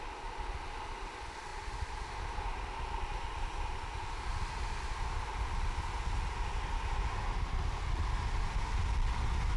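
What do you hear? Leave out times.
Wind rushing over the microphone and the rumble of longboard wheels rolling on asphalt at downhill speed.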